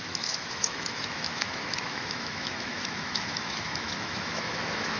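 A cat crunching and chewing a raw chicken wing: quick, sharp crackling clicks, dense over the first couple of seconds and sparser after, over a steady background hiss.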